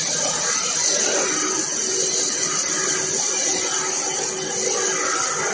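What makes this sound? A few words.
welding arc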